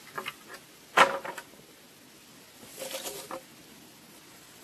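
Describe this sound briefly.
A machete and green bamboo poles knocking and chopping as the bamboo is worked.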